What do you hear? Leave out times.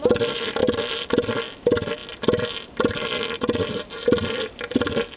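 Northern elephant seal calling.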